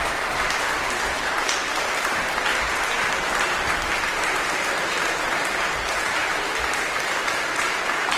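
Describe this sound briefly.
Concert audience applauding.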